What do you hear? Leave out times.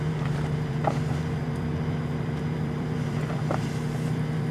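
Microwave oven running with a steady low hum, while a pumpkin burns inside with scattered sharp crackles and pops.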